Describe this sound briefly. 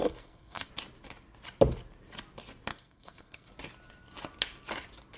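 A deck of large tarot cards being shuffled by hand: quick, irregular clicks and slaps of cards sliding against each other, with about three louder thuds.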